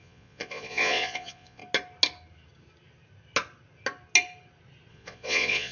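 A metal ladle stirring thick lentil dal in a metal cooking pot: rough scraping and stirring, with about half a dozen sharp clinks as the ladle knocks the pot, several leaving a short metallic ring.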